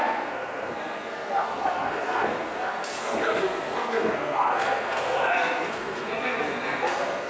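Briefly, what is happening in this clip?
Boxing-match crowd: several voices shouting and calling out over one another in a large hall.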